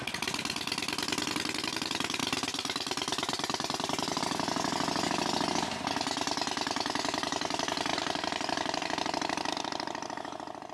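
Harley-Davidson Sportster XL 1200's air-cooled V-twin engine running with a steady rapid pulse as the motorcycle rides away on a gravel track. It breaks off briefly about five and a half seconds in, then fades out near the end.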